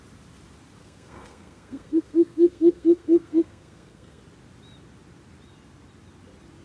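Greater coucal giving its deep hooting call: a run of about eight low, evenly spaced hoots, about four a second, the first few growing louder.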